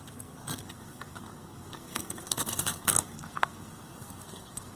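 Cavapoo puppies crunching dry kibble from a plastic bowl: faint, scattered crunches and clicks, with a short cluster of clicks about two to three seconds in.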